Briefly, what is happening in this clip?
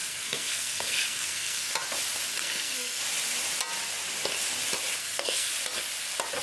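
Insect larvae stir-frying in a wok: a steady sizzle with a metal spatula scraping and clicking against the pan.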